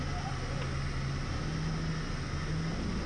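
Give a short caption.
High-pressure water hoses spraying down the side of a curtain-side truck trailer, a steady hiss, over a low machine hum that steps up in pitch a few times.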